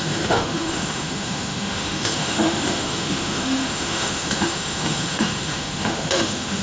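Chopped vegetables sizzling in oil in an aluminium pressure cooker while a metal spatula stirs them, scraping and tapping against the pot every second or so.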